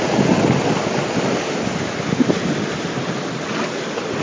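Steady rushing outdoor background noise, with no distinct event standing out.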